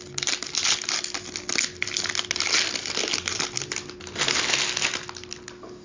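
Foil trading-card pack wrappers crinkling and tearing as O-Pee-Chee Platinum hockey packs are ripped open by hand, a busy crackle that dies away after about five seconds.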